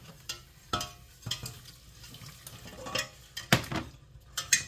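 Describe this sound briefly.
Wire whisk stirring chicken stock into a roux in a stainless steel pot, with irregular clinks and clicks as the whisk strikes the sides and bottom of the pot.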